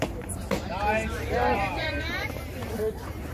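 A pitched softball hitting the catcher's mitt with one sharp pop a little under half a second in. Drawn-out shouting voices follow.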